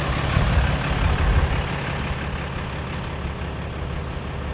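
Ram 3500's 6.7 L Cummins turbo diesel idling steadily, a low even hum that is a little louder in the first two seconds.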